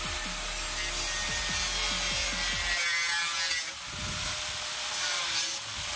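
Handheld angle grinder running with its cutting disc grinding through an acrylic sheet: a steady high motor whine over harsh rasping noise, dipping briefly twice, about three and a half and five and a half seconds in.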